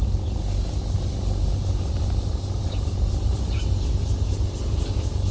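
Outdoor garden ambience: insects such as crickets chirping steadily in a high register over a steady low rumble, with a few faint short chirps or ticks.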